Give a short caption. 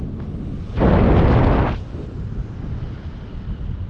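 Wind buffeting the camera microphone during a descent under a parachute canopy. It makes a constant low rumble.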